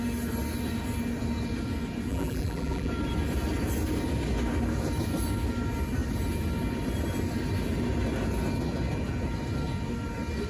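Freight cars of a Union Pacific manifest train rolling past over a grade crossing: a loud, steady noise of steel wheels on rail, with faint thin steady tones above it.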